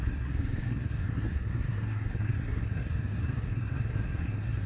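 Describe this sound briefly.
Suzuki Intruder VS800's V-twin engine running steadily under way, a constant low drone with no revving or gear changes.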